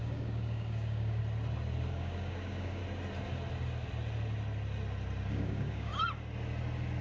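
A steady low motor hum, like an engine idling, with one short high-pitched call about six seconds in.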